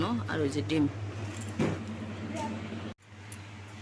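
Brief voices at first over a steady low hum; the sound breaks off sharply about three seconds in, then a quieter steady hum carries on.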